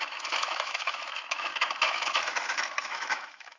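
Refrigerator door ice dispenser dropping crushed ice into a styrofoam cup: a dense, continuous clatter that starts just after the beginning and stops shortly before the end.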